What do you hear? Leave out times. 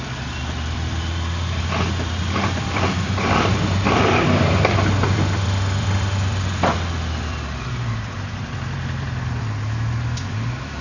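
Small lifted off-road 4x4's engine held at high revs while its tyres spin in mud.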